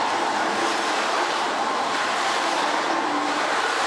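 Snack flavouring drum machine running with fried namkeen tumbling inside: a steady, even noise.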